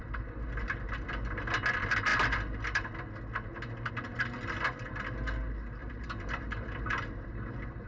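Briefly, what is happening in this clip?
Inside a Toyota Aygo 1.0 rally car at speed on gravel: the three-cylinder engine runs hard as a steady low drone, while loose stones and gravel crackle, click and rattle against the underside and wheel arches.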